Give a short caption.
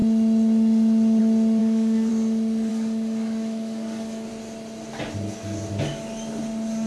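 Hydraulic pump motor of a 1980 KONE platform lift humming steadily while the platform travels.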